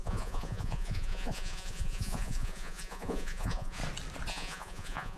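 Dog eating from a bowl right at the microphone: wet, sloppy chewing and lapping with many small irregular clicks.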